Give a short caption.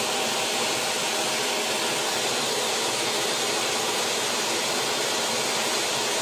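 Jet aircraft in flight: engine and rushing air make an even, unchanging noise with a faint steady hum in it.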